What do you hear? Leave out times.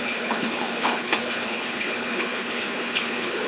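Coffee roaster running.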